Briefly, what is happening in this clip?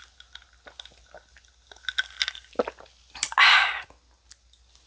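Sipping and swallowing iced coffee from a glass jar: quiet wet mouth clicks and gulps.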